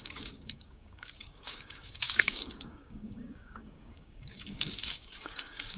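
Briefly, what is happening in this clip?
Metal fishing pliers clinking against a lure's hooks and split rings while a small fish is unhooked: three bouts of light metallic jingling and clicking.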